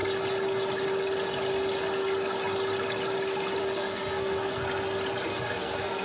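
Steady rushing, water-like noise with a steady hum underneath that fades out about five seconds in.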